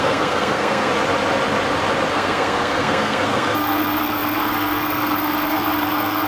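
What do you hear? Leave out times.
Small metal lathe running steadily while turning a slender metal rod down to make a slide valve spindle.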